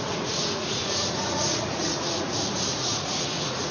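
Chalkboard duster rubbed briskly back and forth across a chalkboard, erasing chalk writing, a scratchy swishing repeated about four strokes a second.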